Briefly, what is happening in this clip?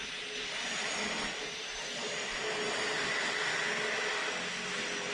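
Jet airplane passing overhead.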